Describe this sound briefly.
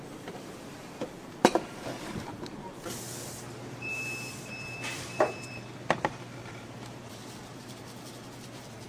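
Restaurant kitchen work noise.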